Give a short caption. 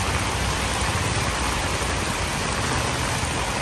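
Steady heavy rain pouring onto a wet road, a dense, even hiss.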